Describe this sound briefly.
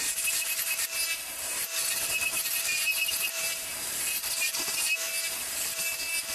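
Turning tool cutting a spinning wood blank on a lathe: a steady scraping hiss from the tool edge.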